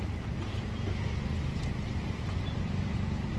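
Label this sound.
engine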